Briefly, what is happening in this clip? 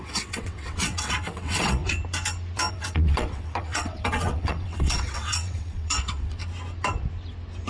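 Steel roof flashing and corrugated roof sheets being handled.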